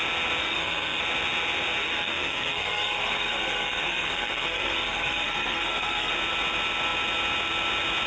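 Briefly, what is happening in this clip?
A nest camera's pan motor whining as it turns.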